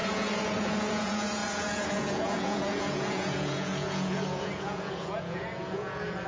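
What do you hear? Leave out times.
Several four-cylinder Hornet-class race cars lapping a dirt oval.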